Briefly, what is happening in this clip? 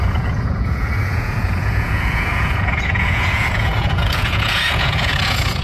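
Small electric motor of a remote-control toy tow truck whining, its pitch rising and falling as the truck speeds up and slows, with the tyres scraping over plastic court tiles. The sound swells in three spells, with a few sharp clicks.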